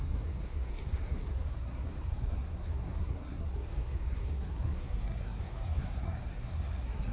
Walk in the park, Traffic noise is very noticeable Park
Kaohsiung City, Taiwan, May 2014